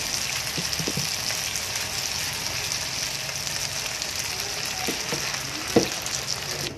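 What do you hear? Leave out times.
Lumpia shanghai spring rolls sizzling as they deep-fry in hot oil.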